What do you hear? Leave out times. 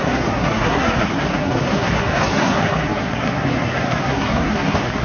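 White water rushing and churning steadily out of the spillway gates of a hydroelectric dam.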